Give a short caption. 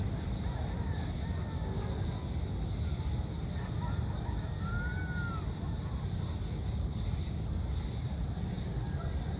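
Outdoor dusk ambience: a steady low background rumble with scattered faint bird chirps.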